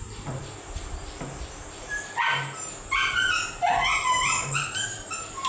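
A dog whining and yipping in a run of short, high calls starting about two seconds in.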